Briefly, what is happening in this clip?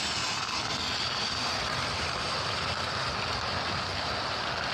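Model train running past on the track: the whirr of its small electric motor and the rattle of its wheels on the rails.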